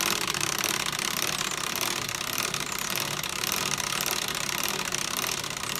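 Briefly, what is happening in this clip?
Laser-cut basswood pump jack model running, its wooden gears and toothpick axles making a steady, fast mechanical clatter.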